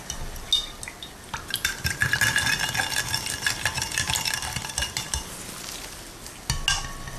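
A spatula stirring coloured jelly liquid in glass mugs, scraping and tapping against the glass, which rings faintly. There is one sharp clink against the glass near the end.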